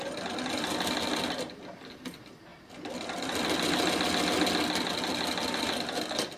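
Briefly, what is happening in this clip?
Bernina sewing machine stitching a seam through quilt patchwork in two runs.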